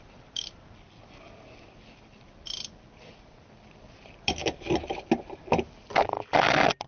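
A few isolated light clicks, then in the last three seconds a cluster of sharp metallic clicks and short rattles as a ratchet spanner is handled and fitted onto a nut on a flat steel mounting bar.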